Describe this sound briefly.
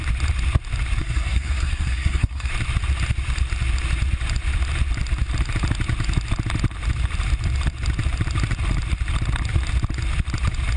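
Bass Tracker TX17 aluminium boat underway on choppy water: a steady low rumble of wind buffeting the bow-mounted camera's microphone, with a hiss of water and hull noise over it.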